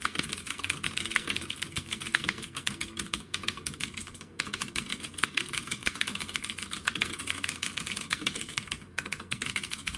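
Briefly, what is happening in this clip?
Fast, continuous typing on a Havit HV-KB366L mechanical keyboard: a rapid clatter of key clicks.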